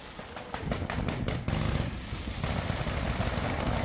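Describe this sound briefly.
Fireworks: a few separate bangs.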